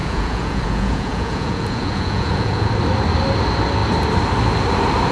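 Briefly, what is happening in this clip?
Bombardier Flexity M8D-NF2 low-floor trams running on street track: electric traction motors whining high.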